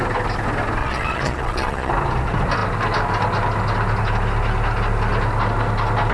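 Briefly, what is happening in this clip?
David Brown tractor engine running, heard from inside the cab, with a few sharp clanks.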